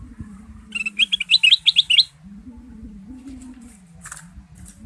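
Caged kutilang emas bulbul singing a quick string of about ten bright, rising whistled notes about a second in, followed by a few faint short chirps near the end.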